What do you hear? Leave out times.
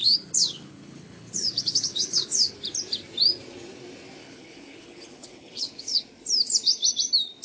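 Caged white-eye (pleci) singing in three loud bouts of fast, high, descending chirps, including a rapid rolling run of repeated notes.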